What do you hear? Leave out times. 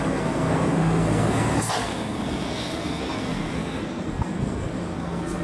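Large diesel tour buses passing close one after another on a downhill bend, engines running with tyre and road noise.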